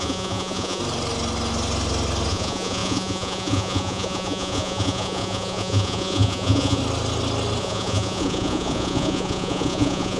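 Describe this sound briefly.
Boom truck engine running to drive its hydraulic crane while the boom is worked by remote, the engine note and pitch shifting a few times as the crane functions change.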